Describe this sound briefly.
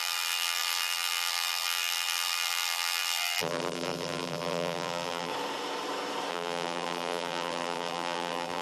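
Milling machine spindle running steadily with an end mill cutting a V-groove into a metal block, a steady machine whine.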